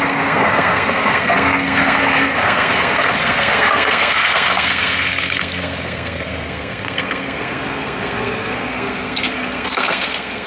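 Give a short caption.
Kobelco SK220 hydraulic excavator's engine running steadily as its bucket digs into a pile of broken rock, stones scraping and clattering.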